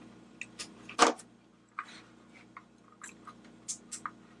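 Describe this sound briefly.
Hands handling small flashlight parts (wires, a push switch, a 9-volt battery and the plastic LED head) on a work mat.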